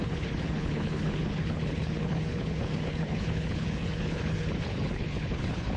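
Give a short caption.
Sport motorcycle engine heard onboard, with wind rushing over the microphone.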